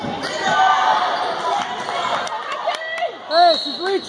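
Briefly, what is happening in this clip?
Basketball play on a hardwood gym court: the ball bouncing as it is dribbled, short sharp squeaks from shoes on the floor throughout, and voices calling out.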